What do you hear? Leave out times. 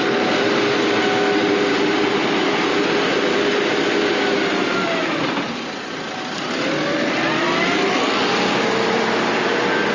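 A New Holland tractor's diesel engine running loudly under load.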